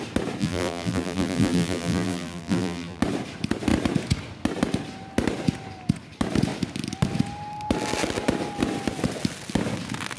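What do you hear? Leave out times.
Consumer fireworks going off in rapid succession: dense crackling pops and bangs from ground-launched cakes and aerial bursts.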